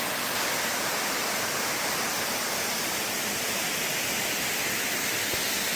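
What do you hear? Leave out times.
Steady rush of a small waterfall and the shallow stream below it running over flat rocks.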